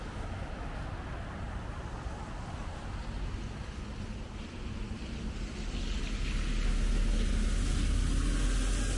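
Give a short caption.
City road traffic.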